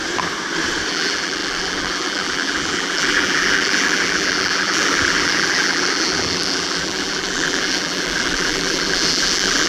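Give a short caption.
Whitewater rapids of a river at high flow, about 4000 cfs, rushing and splashing around a kayak, with wind and water noise on the camera's microphone.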